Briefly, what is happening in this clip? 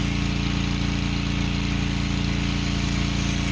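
Ryobi pressure washer running steadily with a low hum, with the hiss of its water jet spraying the truck.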